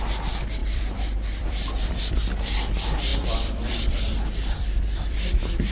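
Whiteboard eraser wiped back and forth across a whiteboard, a quick run of scrubbing strokes about three a second, clearing the board.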